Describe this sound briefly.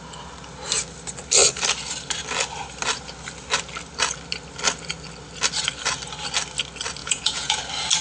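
A person eating seonji haejangguk close to the microphone: many small wet chewing clicks and spoon taps against the bowl.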